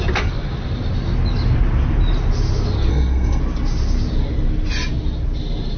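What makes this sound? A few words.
metal parts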